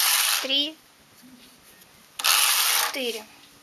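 Knitting machine carriage pushed across the metal needle bed twice, knitting two rows: each pass is a noisy sweep of about half a second, the first right at the start and the second about two and a half seconds in.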